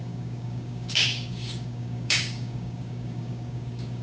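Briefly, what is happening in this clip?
Expandable metal baton clacking as its sections are snapped open and shut.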